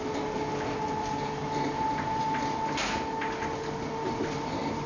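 London Underground D Stock train running at speed, heard from inside the carriage: a steady rumble with a steady whine over it, and a sharp click about three seconds in.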